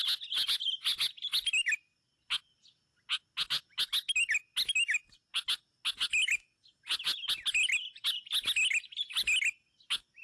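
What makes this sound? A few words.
bulbul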